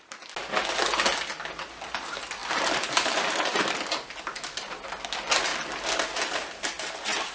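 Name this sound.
parchment paper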